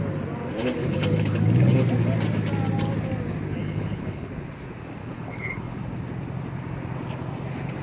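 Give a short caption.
Lexus LS 400's V8 doing a burnout: a low rumble.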